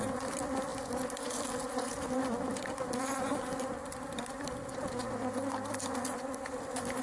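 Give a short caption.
Many honey bees flying close around an opened hive, buzzing in a steady drone. There are a few light knocks now and then.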